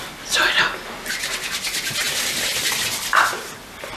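Two short, sharp breaths, one about half a second in and a stronger one near the end, with a soft hiss between them. They are the masseuse's quick forceful breaths as her hands sweep fast around the boy's head during a head massage.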